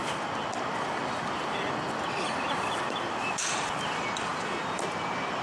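A few short, sharp knocks of a baseball during fielding practice, the loudest about three and a half seconds in, over a steady background hiss.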